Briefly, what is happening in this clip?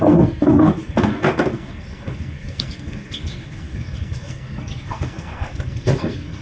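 A dove cooing.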